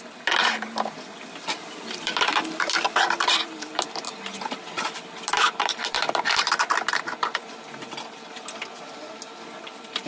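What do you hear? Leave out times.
Irregular clinks and knocks of glass perfume and cosmetic bottles and a metal wire-framed mirror tray being picked up and set down on a hard dressing-table top.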